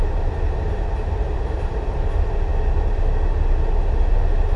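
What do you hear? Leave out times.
Tobu 6050-series electric train standing at a station with its on-board equipment running: a steady low hum and drone.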